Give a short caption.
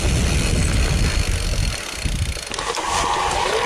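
Mountain bike rolling down a grassy, bumpy trail: a steady rumble of tyres and wind on the microphone, with the bike rattling and clicking over the ground.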